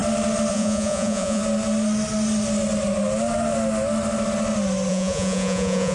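FPV racing quadcopter's brushless motors and propellers whining in flight, heard from the camera on board. The pitch holds fairly steady with small rises and dips as the throttle changes, and steps down about four and a half seconds in.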